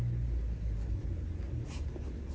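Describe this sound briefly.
Thin round brush stroking gouache paint onto paper, a soft scratchy rubbing.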